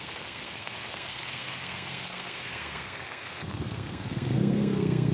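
Steady hiss of heavy rain. About three and a half seconds in, a motorcycle engine passes close by, louder than the rain, its pitch rising and bending as it goes.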